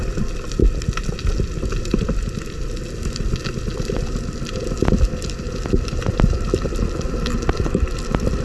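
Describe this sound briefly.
Underwater sound through an action camera's housing: a steady, muffled low rumble of moving water, with scattered short clicks and crackles.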